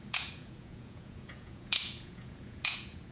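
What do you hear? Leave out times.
Light switches being clicked off and on.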